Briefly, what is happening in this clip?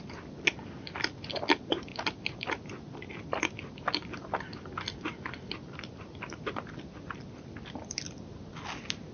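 Close-miked chewing of a soft pink cream dessert, with many small wet mouth clicks and smacks scattered irregularly throughout.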